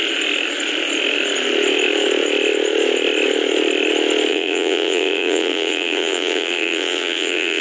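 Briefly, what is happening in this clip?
A dense night chorus of frogs: rapid, evenly repeating pulsed calls.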